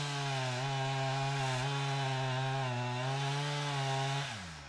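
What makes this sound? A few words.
chainsaw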